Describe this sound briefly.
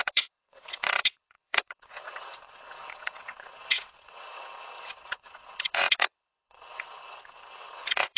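A wood chisel, pushed by hand, paring and scraping out small hinge mortises in a cherry case to square up their routed corners: a series of scraping strokes with a few short, louder cuts.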